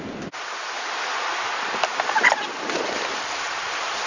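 Water poured from a stainless steel bowl over a dog's coat, a steady splashing hiss that starts abruptly about half a second in.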